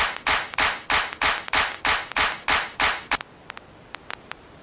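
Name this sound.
clicking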